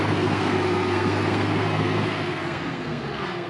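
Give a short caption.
Crawler bulldozer's diesel engine working under load as it pulls a tile plow through the ground.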